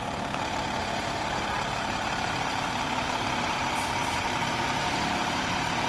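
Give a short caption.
Fire truck's engine running steadily as the truck rolls past close by.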